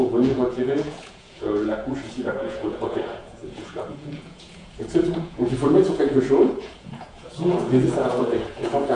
Quartier du Biéreau, Ottignies-Louvain-la-Neuve, Belgique - Technical debate
Two persons discussing in the corridors, about something complicate and very technical. I seems it's about three-dimensional printers.
Ottignies-Louvain-la-Neuve, Belgium, 11 March 2016, ~14:00